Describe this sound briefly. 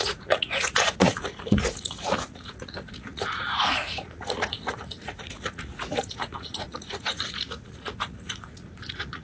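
Close-miked eating by hand: wet chewing and crunching of rice, eggplant curry and fried mackerel, with fingers squishing and scraping curry-soaked rice, as dense irregular clicks and smacks throughout.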